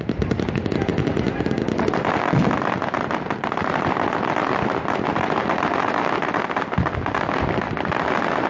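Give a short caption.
Fireworks display at full tilt: a dense, near-continuous run of rapid small pops and crackles, with a few heavier booms of bursting shells spread through it.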